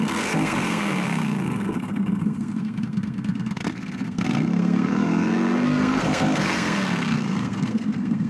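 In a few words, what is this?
motorcycle engine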